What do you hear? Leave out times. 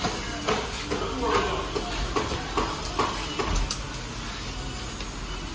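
Indistinct voices at a shop counter, with scattered short clicks and knocks over a steady low background hum.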